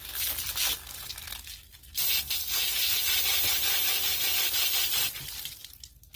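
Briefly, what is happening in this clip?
Garden hose nozzle spraying water hard onto a cut piece of agatized coral to rinse the mud out. After a fainter start, the spray comes in two long hissing bursts with a short break between them.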